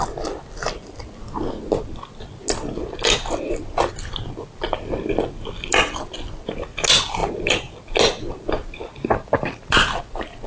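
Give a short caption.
Close-miked chewing of pan pizza.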